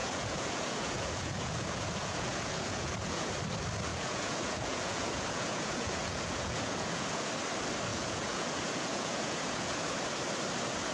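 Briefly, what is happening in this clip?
Steady rush of flowing river water.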